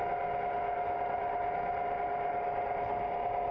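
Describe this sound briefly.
Model train running on its track, heard from a car of the train itself: a steady high whine of the motor and gears over the even rolling noise of wheels on rails.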